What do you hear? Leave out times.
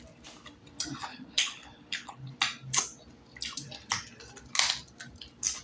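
Close-miked chewing and biting of crunchy deep-fried turtle.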